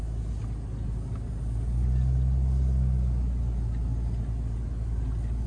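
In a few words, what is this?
truck engine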